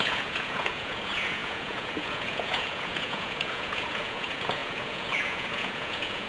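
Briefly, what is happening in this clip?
A herd of white-lipped peccaries at a clay lick: many scattered clicks and knocks over a steady hiss.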